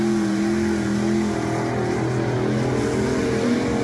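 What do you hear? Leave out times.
Pulling truck's engine at full throttle hauling the sled.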